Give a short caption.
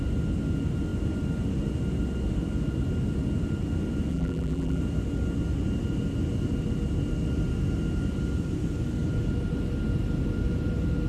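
Steady drone of a Boeing 737's jet engines and airflow heard inside the passenger cabin during descent: a dense low rumble with a constant hum of a few steady tones above it.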